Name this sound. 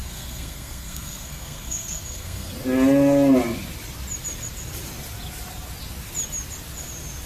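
cow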